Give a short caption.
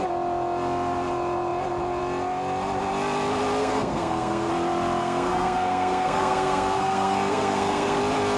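Race car engine at racing speed, heard from inside the cockpit.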